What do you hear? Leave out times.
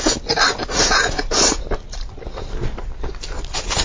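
Close-miked slurping and chewing of sauce-coated spicy noodles, a rapid irregular run of short noisy mouth sounds.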